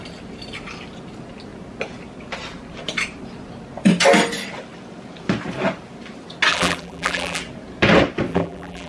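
Metal fork clinking and scraping against a ceramic dinner plate while eating, in scattered short strokes; the loudest come about halfway through and again near the end.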